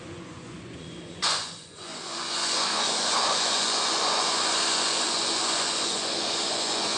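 Pressure washer spraying the removed EGR valve and pipe clean of carbon. A steady motor hum runs at first. About one and a half seconds in, the jet opens with a short loud burst, then settles into a loud steady hiss of water striking the metal parts, with the hum still underneath.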